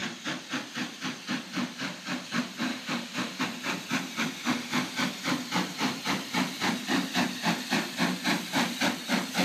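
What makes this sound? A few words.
steam locomotive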